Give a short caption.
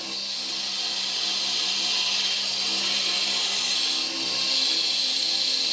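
Belt grinder running with a steel katana blade pressed against its abrasive belt: a steady grinding hiss over the motor's hum.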